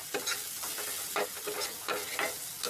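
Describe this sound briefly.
Sliced onion and garlic sizzling in oil in a frying pan.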